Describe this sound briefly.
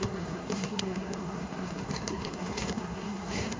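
A dense cluster of honeybees buzzing steadily while their comb is broken out and bagged, over the crackle and rustle of a plastic bag being handled.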